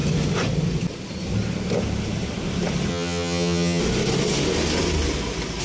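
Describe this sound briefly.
Mitsubishi Adventure's engine idling steadily, heard from inside the cabin.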